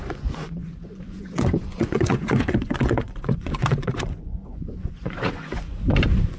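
A live speckled trout dropped into a plastic cooler full of fish flaps and slaps against the walls and the other fish: a quick run of irregular knocks starting about one and a half seconds in and lasting about two and a half seconds. A couple more thuds come near the end, over a faint steady hum.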